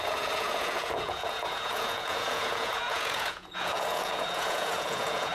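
Cordless drill turning a step drill bit as it cuts a 7 mm hole through a metal sheet. It runs steadily for about three and a half seconds, stops briefly, then runs again for about two seconds.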